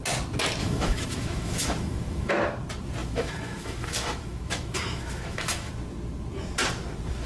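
A series of sharp, irregular taps and knocks, about ten in all, with the two loudest in the first three seconds.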